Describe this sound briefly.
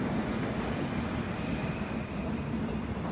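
Seoul Metro electric train pulling away along the platform, wheels clacking on the rails under the hum of its VVVF inverter traction drive.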